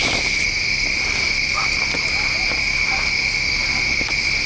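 Steady evening chorus of insects, a continuous high trilling held at one pitch, with a few faint clicks scattered through it.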